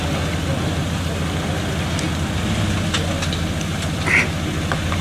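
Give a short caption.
Volkswagen Amarok's four-cylinder TDI diesel engine running at low revs as the pickup crawls over steel ramps, its note rising and falling under load.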